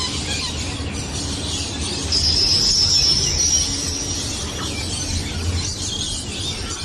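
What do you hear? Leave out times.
A busy chorus of birds chirping and twittering in quick, high calls.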